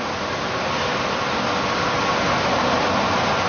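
A steady, loud rushing hiss.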